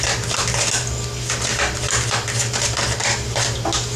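A deck of tarot cards being shuffled by hand: a quick run of short papery snaps, about three a second.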